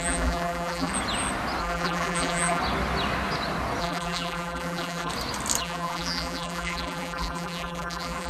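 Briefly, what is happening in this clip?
Monk parakeets giving short, high chirping calls over a steady background noise.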